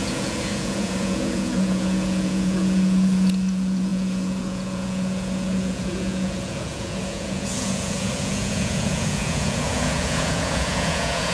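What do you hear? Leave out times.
Jet airliner engines running loud and steady.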